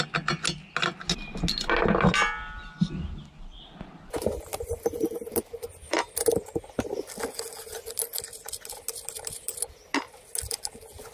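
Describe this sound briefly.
Irregular metallic clicks, clinks and knocks of a combination wrench and loose metal parts as an old small two-stroke engine is dismantled by hand, with a few louder knocks.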